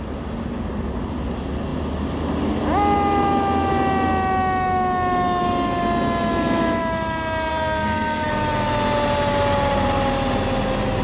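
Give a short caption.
Tractor-drawn aerial fire truck's diesel engine rumbling louder as it pulls out.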